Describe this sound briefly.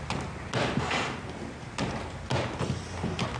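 Hand squeegee working wet tint film onto a car door window: soft rubbing strokes on the glass and a run of sharp knocks and taps against the glass and door frame.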